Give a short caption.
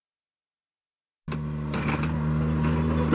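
Soosan SQ20 hydraulic breaker on a Bobcat S70 skid steer hammering a concrete slab in short bursts of rapid blows, over the steady running of the skid steer's engine.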